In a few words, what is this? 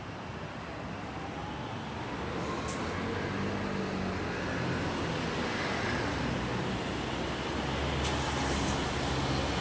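traffic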